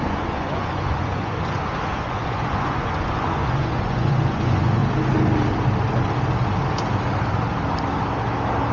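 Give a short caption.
Vehicle engines and road traffic: a steady low engine hum under a continuous roadway rush.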